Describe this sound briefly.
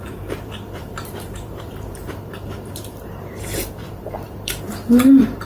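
Close-miked eating: a woman chewing spoonfuls of clear beef soto, with scattered light clicks of a metal spoon against a ceramic bowl.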